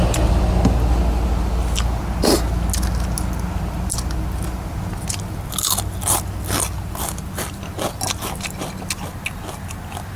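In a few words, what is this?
chewing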